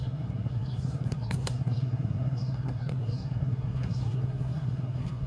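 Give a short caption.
Small clicks and rustles of hands fitting a fabric cover over a master cylinder reservoir cap, over a steady low hum.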